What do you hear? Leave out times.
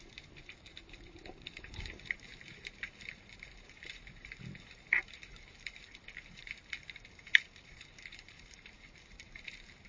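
Underwater ambience heard through a diving camera's housing: a steady fine crackling with scattered small clicks, and a few sharp knocks.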